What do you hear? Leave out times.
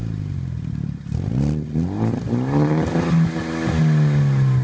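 Hyundai Genesis Coupe 2.0T's turbocharged four-cylinder idling through its exhaust and revved several times, each rev rising and falling in pitch.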